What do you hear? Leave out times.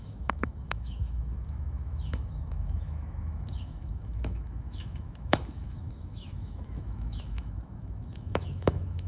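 Sharp clicks and knocks as whole chickens are hung on the spokes of a bicycle-wheel rotisserie, with birds chirping.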